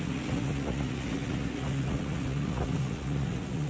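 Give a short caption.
Motorboat running steadily at speed: a constant low engine drone under the rush of water along the hull and wind buffeting the microphone.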